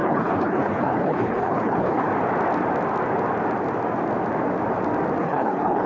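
Steady, even rushing noise with no distinct events: the hiss and rumble of a film transfer that has no soundtrack.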